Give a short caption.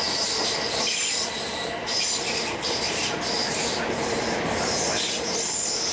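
Electric multiple-unit passenger train running past along the platform. It approaches with a rising rush and a held whine.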